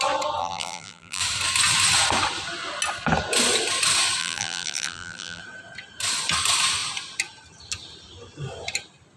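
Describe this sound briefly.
Metal clicking and scraping of a small combination wrench working the through-bolts of a car alternator's case during reassembly. It comes in short irregular bursts with sharp clicks.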